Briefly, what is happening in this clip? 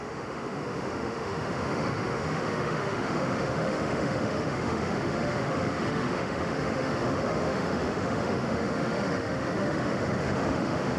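Water mushroom fountain pouring its dome of water into the pool: a steady, loud rushing.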